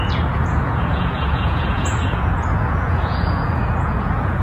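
Small birds chirping: a quick run of short repeated notes at the start and a few brief higher calls later, over a steady background hiss and low rumble.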